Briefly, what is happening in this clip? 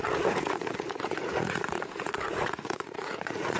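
Nordic tour skate blades gliding and scraping over clear black lake ice: a continuous crackly hiss full of small clicks.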